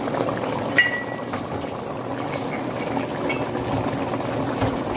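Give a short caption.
A pot of dinuguan, dark pork-and-blood stew with vinegar, bubbling steadily at the boil as the blood cooks through.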